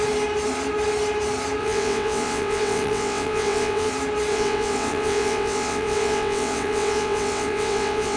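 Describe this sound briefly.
Schnell Hone PLC-controlled cylinder honing machine running while honing a two-wheeler single cylinder.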